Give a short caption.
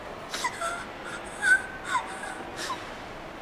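A woman crying: about five short, catching sobs and gasping breaths at uneven intervals, over a steady background hiss.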